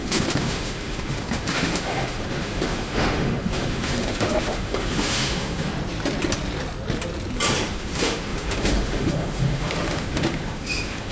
Ottignies-Louvain-la-Neuve, Belgique - In the supermarket
Shopping in the supermarket, on a quiet saturday afternoon.
Ottignies-Louvain-la-Neuve, Belgium